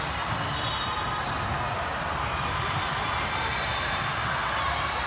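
Steady din of a hall full of volleyball play: a constant murmur of distant voices with scattered faint thuds of balls being struck and bouncing.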